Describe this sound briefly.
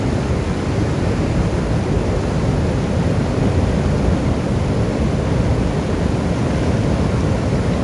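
Fast mountain stream rushing through whitewater rapids over boulders: a steady, unbroken noise of churning water.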